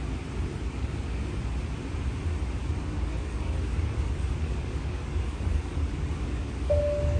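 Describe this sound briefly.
Inside a streetcar.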